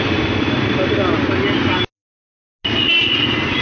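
Steady traffic and road noise heard while riding along a rain-soaked street, with faint voices in the background. The sound cuts out completely for under a second midway, then the steady noise returns.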